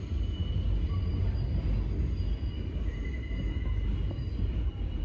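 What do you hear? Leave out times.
An R46 New York City subway car running through a tunnel, heard from inside the car: a loud, steady low rumble.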